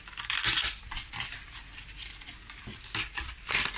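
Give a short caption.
Small craft scissors making short snips into folded cardstock, the snips coming at irregular intervals between pauses. Rustling of the stiff card as it is turned and handled is mixed in.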